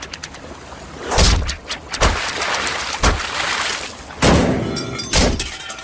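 A quick run of rapid ticks, then five dull thuds about a second apart, each with a short crackle.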